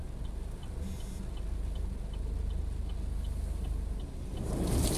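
Car interior in heavy rain: steady low engine and road rumble with faint quick regular ticking, about two or three ticks a second. About four and a half seconds in comes a louder rushing swish lasting about a second.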